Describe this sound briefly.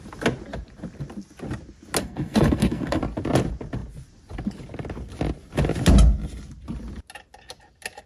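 Plastic centre-console trim panels being handled and pressed into place around a gear shifter: an irregular run of knocks, clicks and thunks.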